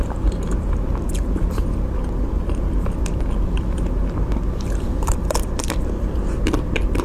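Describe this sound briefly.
Close-miked chewing and mouth sounds of a person eating chocolate mousse cake.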